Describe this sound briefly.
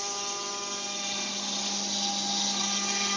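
CNC router's electric spindle running with a steady whine while its bit routes a pocket into a wooden board.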